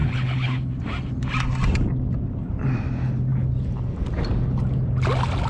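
Fishing reel being cranked in short bursts of rasping during a retrieve, over a steady low hum.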